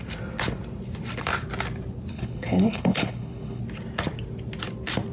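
A deck of tarot cards being shuffled by hand, with soft card rustling and a handful of sharp snaps of cards.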